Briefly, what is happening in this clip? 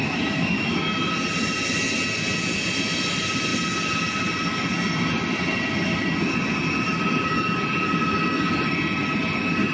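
Steady roar of turbine aircraft on an airport apron, with several high whining tones held level over it throughout.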